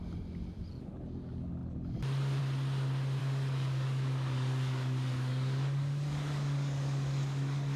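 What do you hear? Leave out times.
Jet ski engine running at cruising speed, with water rushing and splashing off the hull and wind on the microphone.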